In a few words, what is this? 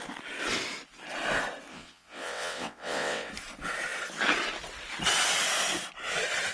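breathing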